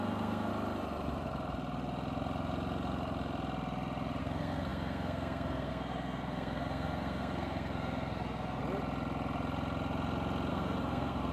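Cummins Onan P4500i inverter generator engine idling with no load after a remote start. About half a second in its engine note shifts, then holds steady as it settles into eco-mode idle.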